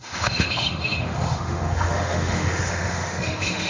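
Steady rumble of road traffic, coming in about a third of a second in and holding even.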